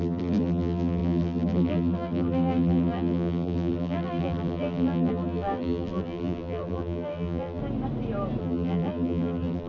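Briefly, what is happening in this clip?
Inside a moving airport limousine bus: steady engine drone and road noise.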